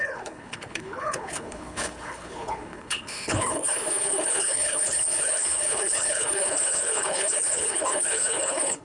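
Starter cranking a 1991 Ford E-150 van's engine for about five seconds, starting suddenly and stopping abruptly, with a high whine over it. The fuel line is disconnected at the engine for a fuel-delivery check, so the engine turns over without starting.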